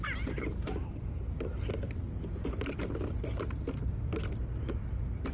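Irregular light taps, knocks and small splashes from small hands patting water and plastic toys knocking on a plastic water table, with a brief high child's voice right at the start.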